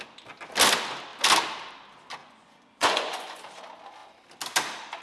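Parts of a stripped pickup cab's dashboard being yanked and banged loose: four loud crashes with rattling, ringing tails, with lighter knocks between them.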